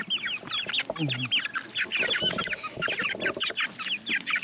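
A flock of young chickens giving a constant stream of short, high peeps, several overlapping each second, as the birds scatter from someone trying to catch one.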